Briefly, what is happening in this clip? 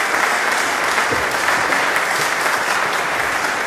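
Audience applauding.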